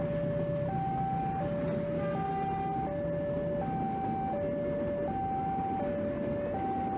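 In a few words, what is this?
level crossing alarm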